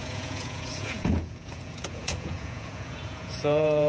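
Suzuki Carry's hinged cab seat over the engine bay being lowered: a heavy thump about a second in, then a single sharp latch click about a second later.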